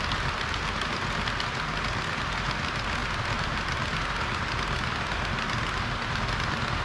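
HO-scale model trains, a KiHa 40 railcar set and a train of tank wagons, rolling past on the layout track: a steady rushing hiss of wheels running on the rails.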